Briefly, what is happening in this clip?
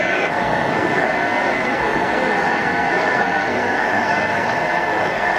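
Scale model RC truck's simulated diesel engine sound running steadily, with exhibition-hall murmur behind it.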